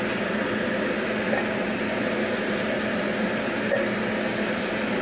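Butter sizzling as it melts in a hot frying pan, the sizzle filling in from under one and a half seconds in, over a steady low hum. A light tap about three and a half seconds in as another pat of butter goes into the pan.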